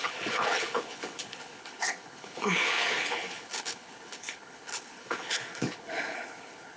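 Scattered hand-work noises: dry broomcorn bristles rustling in the hands, and a few short snips and clicks as waxed polycord is cut with scissors. A longer, louder noise comes about three seconds in.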